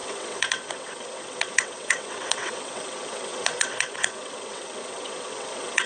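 Sharp mechanical clicks of a CRT 279 UV mobile radio's controls as its menu is stepped through one item at a time. There are about fifteen clicks in small quick groups of one to four, with short pauses between the groups.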